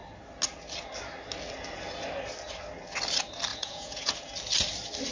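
Rookies and Stars football trading cards rubbing and sliding against one another as a handful is shuffled through by hand. It is a faint rustle, broken by a few sharp snaps of card edges; the loudest snap comes near the end.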